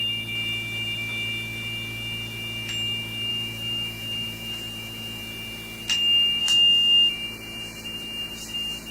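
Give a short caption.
A metal chime struck with a wooden mallet gives a faint, high, long-held ringing tone that slowly dies away.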